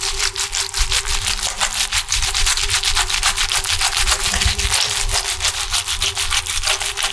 wetter rag rub
Rapidly rubbing a surface with a very wet sponge. Wringing it out and squeezing it in the middle of the file.
dishrag, rubbing, grind, cloth, squeeze, wring, friction, rub, rag, cleaning, fabric